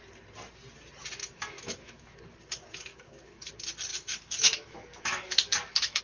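Kitchen knife scraping and cutting in quick short strokes along a peeled raw taro corm. The strokes start faintly about a second in and come faster and louder in the second half.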